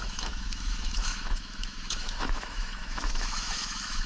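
Water splashing and sloshing as sockeye salmon are worked out of a set gillnet in shallow water, with a couple of sharp knocks about two seconds in.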